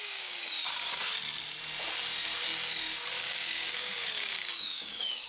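Corded electric drill turning a twist bit inside a chair's dowel hole, reaming out the old glue down to raw wood, with the bit scraping in the wood. The motor's whine drops in pitch twice as it slows, and a sharp click comes near the end.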